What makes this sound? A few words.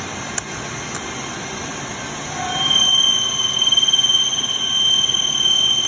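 machinery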